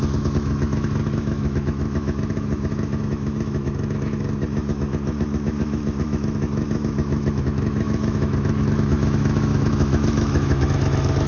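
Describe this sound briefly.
Polaris 650 two-stroke snowmobile engine on its first run, idling steadily.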